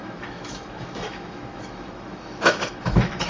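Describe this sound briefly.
Cardboard card boxes being handled on a tabletop.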